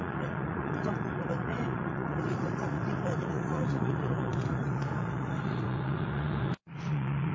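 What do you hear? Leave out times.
Car being driven along a road, heard from inside the cabin: a steady drone of engine and tyre noise with a constant low hum.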